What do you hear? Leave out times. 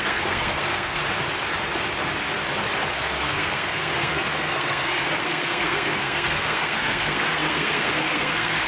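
HO-scale model train running on layout track.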